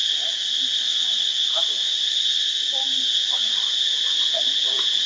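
Steady high-pitched insect drone, an unbroken forest chorus. A few faint short calls are scattered underneath.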